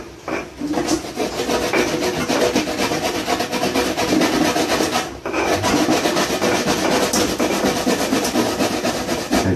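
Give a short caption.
Something being grated on a metal box grater in repeated rasping strokes, with a pestle grinding spices in a mortar alongside.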